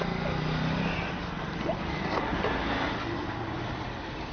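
Steady low hum of road traffic, with a few sharp clicks and handling noises as a corded parcel is freed from a motorcycle seat and lifted off; the sharpest click comes about a third of half a second in.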